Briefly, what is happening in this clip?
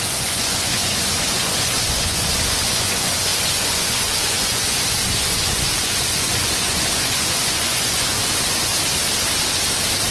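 Heavy thunderstorm downpour: a steady, dense hiss of rain pouring onto pavement and parked cars.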